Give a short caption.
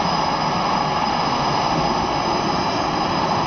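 F/A-18E/F Super Hornet's twin jet engines running loud and steady, with a high whine over the rush of noise, as the jet moves along the runway.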